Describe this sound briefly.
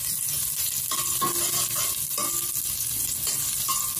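Minced garlic sizzling in hot oil in a stainless steel stockpot while a metal ladle stirs it, clinking and scraping against the pot with short metallic rings. The garlic is frying toward golden.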